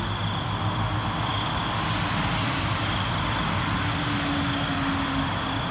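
Steady night-time background noise: a low hum and hiss with a faint, steady high-pitched tone, and a slightly stronger low drone from about four seconds in.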